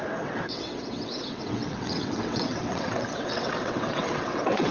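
Outdoor town-street ambience: a steady hum of background noise with faint high chirps, and one sharp knock a little before the end.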